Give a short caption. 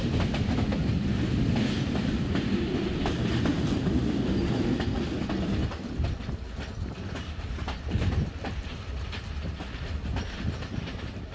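Passenger train carriages running on the rails, heard through an open window: a steady loud rattle and clickety-clack of wheels over the track.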